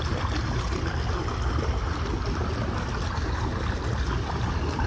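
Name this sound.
water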